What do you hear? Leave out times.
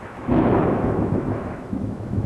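Thunder: a faint crackle.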